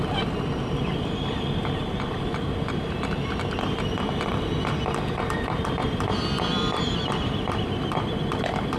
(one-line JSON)
{"title": "United States Minor Outlying Islands - Laysan albatross dancing ...", "date": "1997-12-25 11:00:00", "description": "Sand Island ... Midway Atoll ... laysan albatross dancing ... Sony ECM 959 one point stereo mic to Sony Minidisk ... background noise ...", "latitude": "28.22", "longitude": "-177.38", "altitude": "9", "timezone": "Pacific/Midway"}